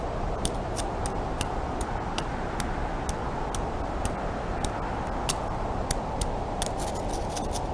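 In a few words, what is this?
footsteps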